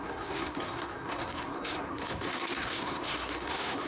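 Plastic packaging crinkling and rustling as it is handled, in irregular scattered crackles that get a little louder about halfway through.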